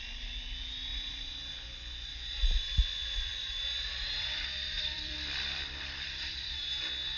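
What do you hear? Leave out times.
Blade 700 X electric RC helicopter spooling up.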